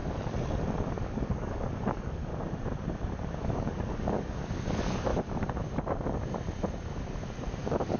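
Wind buffeting the microphone of a moving motorcycle, a steady rush that rises and falls unevenly, with the bike's engine and road noise beneath it.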